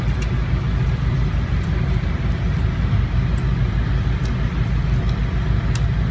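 Steady low motor hum inside a van, with a few faint, sharp clicks of a steel hand dental scaler against a dog's teeth.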